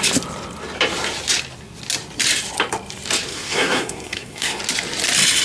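Irregular light clicks, taps and rustling, about a dozen over several seconds, from electrical wires and a PVC conduit being handled.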